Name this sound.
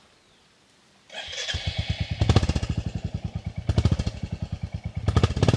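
motorcycle engine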